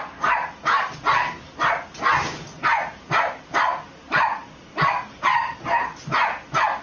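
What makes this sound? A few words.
dog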